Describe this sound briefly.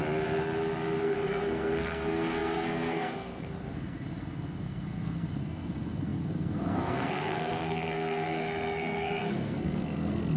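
Race motorcycle engines revving hard as the bikes accelerate out of corners.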